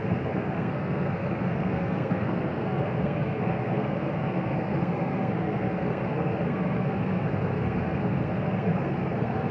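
Steady rushing noise inside an enclosed Ferris wheel gondola as the wheel turns slowly, even and unchanging throughout.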